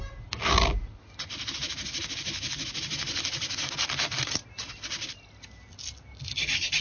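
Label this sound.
file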